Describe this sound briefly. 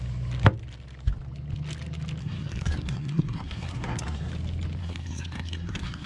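Plastic fish weigh bag crinkling and rustling as it is handled.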